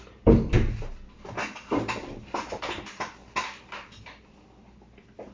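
A heavy thump about half a second in, followed by a run of lighter knocks and clatters, as a person sits down at a table and settles into the seat.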